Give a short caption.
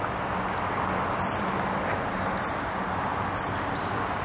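Steady background ambience: an even noise bed with a faint low hum and a faint, evenly repeating high pulsing.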